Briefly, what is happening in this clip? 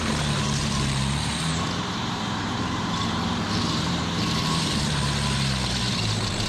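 Carlton 8018 stump grinder's engine running hard as its cutter wheel chews into an oak stump. The engine note sags and recovers again and again as the teeth bite.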